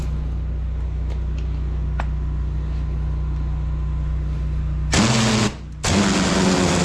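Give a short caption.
High-pressure drain jetter's engine running steadily.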